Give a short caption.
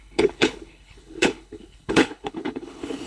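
Plastic clicks and knocks from a toy garbage truck being handled.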